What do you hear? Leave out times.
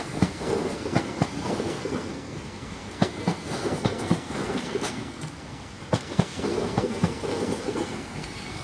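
SNCB AM08 Desiro electric multiple unit passing at close range.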